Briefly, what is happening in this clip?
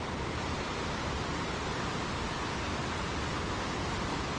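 Steady rush of river water pouring over rocky rapids and small cascades, slowly getting a little louder.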